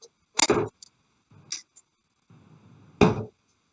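Darts striking a Winmau Blade 5 bristle dartboard: two sharp thuds about two and a half seconds apart, with a few fainter clicks between them.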